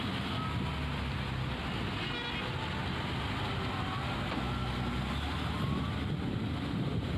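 Heavy diesel engines of a parked coach and trucks idling, a steady low rumble.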